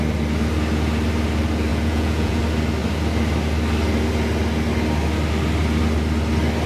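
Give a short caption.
Piston engine and propeller of a single-engine light aircraft running steadily in flight, a constant drone heard inside the cockpit.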